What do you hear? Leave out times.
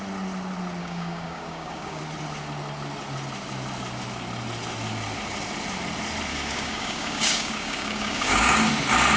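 Fire engine's diesel engine. It slows as the truck approaches, its pitch falling.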